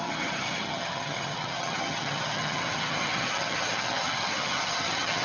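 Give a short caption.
A steady hiss of rain mixed with distant traffic.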